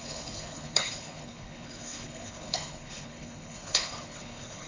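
A metal spoon clinking against glass bowls three times, about a second in, near the middle and just before the end, as crushed biscuit is spooned onto cream.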